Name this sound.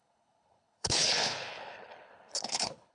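rifle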